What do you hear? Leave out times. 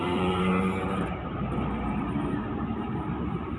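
Road traffic passing close by: a minibus drives past with a steady engine hum and tyre noise.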